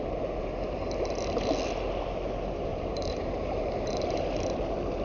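Spinning reel clicking in short runs of rapid, fine clicks, several times, while a hooked fish is being fought. Underneath is a steady low rushing noise.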